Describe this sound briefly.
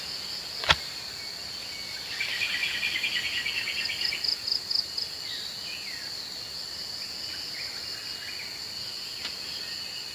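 Steady high-pitched buzzing of an insect chorus.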